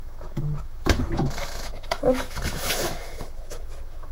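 Stiff cardboard pages of a board book being turned and the book handled: a few soft clicks and rustles.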